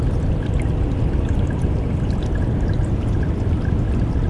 Water: Falls of the Ohio - Falls of the Ohio, Kentucky State Park
Small rock overhang